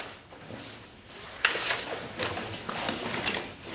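Scattered rustling and handling noises with a sharp click about one and a half seconds in, followed by a few softer clicks.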